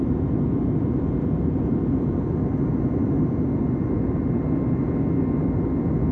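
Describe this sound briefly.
Jet airliner cabin noise in flight, heard beside the wing: a steady, loud rush of engine and airflow noise with a faint steady tone above it, unchanging throughout.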